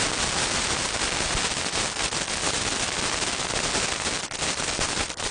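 Steady hiss with scattered clicks and crackles, the surface noise of an old film soundtrack. It dips out briefly a couple of times near the end.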